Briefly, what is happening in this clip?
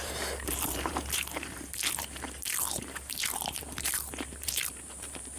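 Close-miked chewing of a mouthful of curry-soaked rice: quick, irregular wet mouth clicks and smacks.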